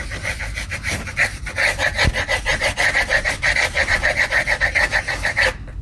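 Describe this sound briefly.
Green colored pencils shading on paper over clipboards.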